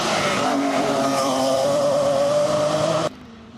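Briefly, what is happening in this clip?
BMW E36 3 Series rally car engine at full throttle.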